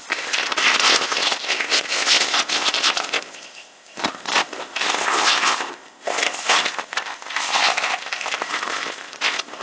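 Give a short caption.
Plastic packaging of a noodle meal kit crinkling and rustling in repeated bursts as it is handled and unwrapped, with short pauses between handlings.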